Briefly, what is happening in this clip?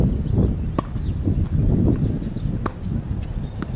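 Tennis balls struck by rackets and bouncing on a hard court during a warm-up rally.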